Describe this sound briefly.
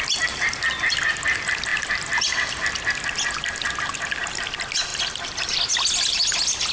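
Recorded nature sounds opening an instrumental New Age track: water splashing and trickling.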